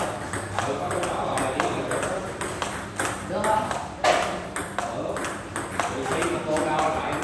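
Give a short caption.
Table tennis ball in a steady forehand rally: a run of sharp clicks as the celluloid-type ball is struck by the paddles and bounces on the table.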